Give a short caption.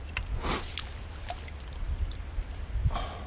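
Rubber landing net being dipped into shallow stream water, giving a couple of soft swishes and small splashes with scattered handling clicks, over a steady low rumble.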